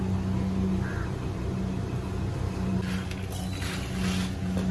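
A steady low mechanical hum, with a steel ladle scraping and tipping roasted dried red chillies and seeds out of a steel pan, rustling from about three seconds in.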